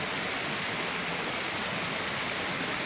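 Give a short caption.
Steady rushing noise, like running water, with no distinct events and brightest in the treble.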